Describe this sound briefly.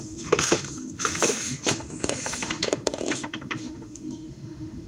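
Handling noise of a hand-held phone.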